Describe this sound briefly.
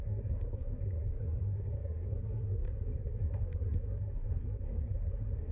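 Steady loud rumble of a vehicle in motion on a concrete road, with wind buffeting the microphone and scattered light clicks and rattles. A single sharp knock.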